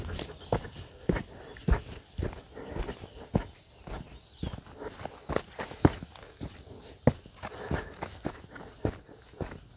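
Footsteps of a person walking at a steady pace along a dirt footpath, about two steps a second.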